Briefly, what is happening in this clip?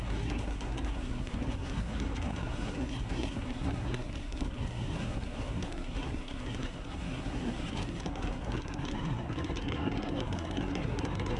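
Steady low road rumble from inside a vehicle driving a snow-covered highway.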